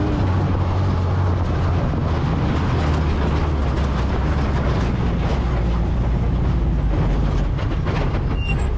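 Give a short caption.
A vehicle driving, its engine and road noise making a steady, heavy low rumble.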